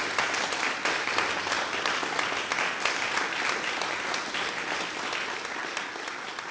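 Audience applauding, a dense patter of many hands clapping that slowly dies away toward the end.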